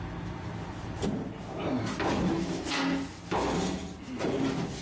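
A steel pickup door from a 1969 Chevy C10 being lifted and laid on a workbench, knocking and scraping against it. A sharp knock comes about a second in, followed by several louder clunks and scrapes, some with a short metallic ring.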